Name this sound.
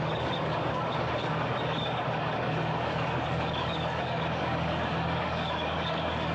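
bulldozer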